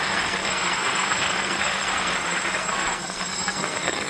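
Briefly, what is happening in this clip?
A quadcopter's electric motors and propellers run steadily in flight: a low hum with a thin high whine.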